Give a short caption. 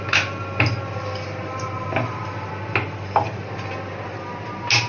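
Wooden rolling pin and wooden rolling board knocking and clacking in irregular single knocks while a large sheet of dough is rolled out and handled.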